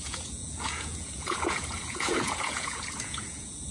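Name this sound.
water splash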